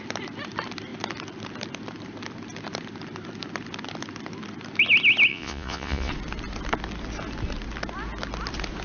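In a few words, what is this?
whistle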